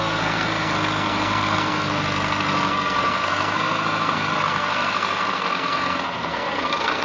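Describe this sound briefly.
Caterpillar D3B crawler dozer's four-cylinder diesel engine running steadily, with a whine above the engine note.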